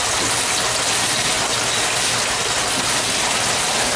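Water pouring steadily from a PVC inlet pipe into an aquaponics grow bed of lava rock: a constant splashing rush.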